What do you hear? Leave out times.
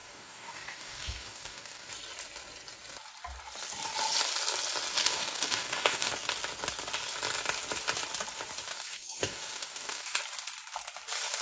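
Peeled hard-boiled eggs sizzling as they fry in oil in a frying pan, browning until golden.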